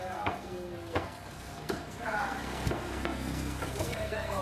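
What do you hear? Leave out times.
Knife cutting a tuna loin on a wooden chopping block.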